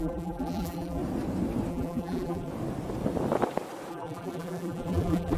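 Steady road and engine rumble heard from inside a moving car's cabin, with a brief whoosh about three and a half seconds in.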